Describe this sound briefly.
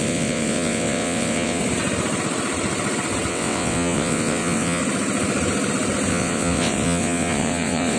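A machine's motor running steadily with a mechanical drone, cut in abrupt segments.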